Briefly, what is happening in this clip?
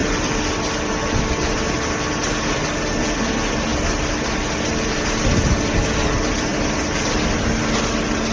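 Waste paper baling line running: the horizontal cardboard baler and its inclined feed conveyor give a steady mechanical hum with a few held tones over an even noise.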